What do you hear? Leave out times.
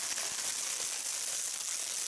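Clear plastic packaging of a clothing set crinkling as it is handled.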